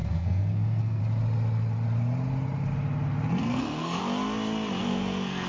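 Engine of a compact Chevrolet pickup pulling away, running at low, slowly climbing revs, then revving up in a rising sweep about three and a half seconds in and holding a higher pitch.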